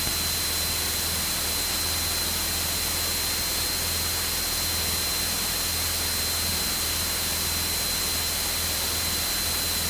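Steady hiss with a thin, steady high whine and a faint low hum underneath: the background of a light aircraft's headset intercom audio feed in flight, with no one talking.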